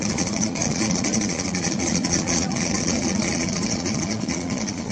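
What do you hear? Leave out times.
Boosted drag-race car engines at the starting line: idling.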